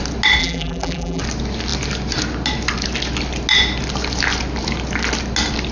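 Chopsticks stirring raw chicken pieces in a wet soy-sauce marinade in a ceramic bowl, with scattered light clicks of the chopsticks against the bowl. Sharper ringing clinks on the bowl come near the start and again about three and a half seconds in, the second the loudest.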